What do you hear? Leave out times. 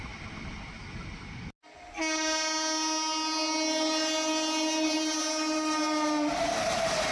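A train running past.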